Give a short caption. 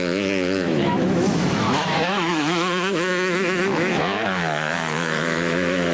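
Motocross dirt bike engines revving hard as the bikes race past, their pitch rising and falling again and again, with more than one engine often heard at once.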